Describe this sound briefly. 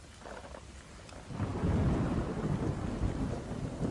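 Popcorn being spooned out of a plastic bowl into a plastic tub. It starts with light scattered ticks.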